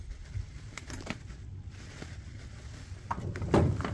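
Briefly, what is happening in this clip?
Plastic wrapping rustling as it is pulled off a hydraulic thumb's cylinder, with scattered clinks and knocks of the thumb's steel parts being handled and set down on a wooden deck.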